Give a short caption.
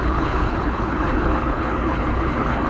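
Steady road and engine noise of a car driving, heard from inside the cabin.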